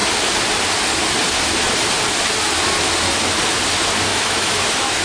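Loud, steady rush of a 90-foot waterfall pouring down.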